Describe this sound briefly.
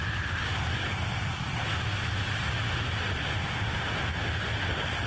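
Loud, steady rush of freefall wind over a head-mounted camera during wingsuit flight at over 100 mph.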